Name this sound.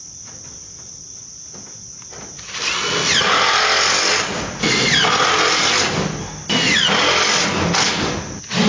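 cordless drill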